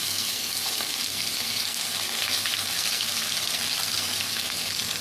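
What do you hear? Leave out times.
Mung dal frying in hot mustard oil in a metal kadai, sizzling steadily with scattered pops and crackles.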